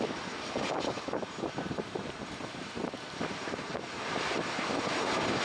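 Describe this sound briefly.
Boeing C-17 Globemaster III's four Pratt & Whitney F117 turbofans running at taxi power.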